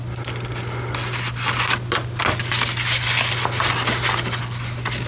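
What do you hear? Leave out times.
A sheet of paper being handled and folded into a tray: irregular rustling and crinkling with a few sharp clicks as paper clips are slipped onto the folded corners, over a steady low hum.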